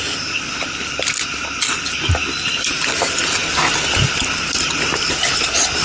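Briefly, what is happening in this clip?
People eating rice and fish by hand off a banana leaf: chewing and scattered small clicks.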